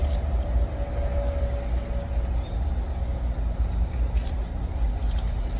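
Two prairie dogs gnawing and chewing raw supersweet corn kernels off the cob, giving small irregular crunchy clicks, over a steady low hum.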